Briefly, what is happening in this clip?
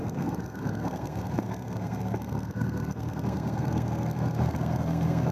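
Motorcycle engine running at a steady cruising pitch while being ridden uphill, heard under heavy rushing wind noise on the handlebar-mounted microphone.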